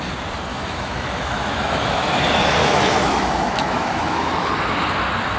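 A car passing on the road, its tyre and engine noise swelling to a peak about two and a half seconds in and then fading away.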